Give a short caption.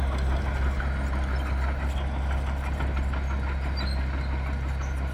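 Bulldozer's heavy diesel engine running under working load.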